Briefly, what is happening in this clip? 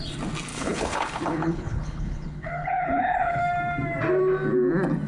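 Sheep bleating: newborn lambs' high, drawn-out calls, several of them, with a few shorter, lower bleats in between.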